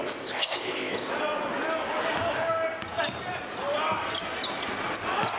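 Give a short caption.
Live game sound in a gym: a basketball bouncing on the hardwood and sneakers squeaking as players run, over constant crowd voices and shouting in the hall.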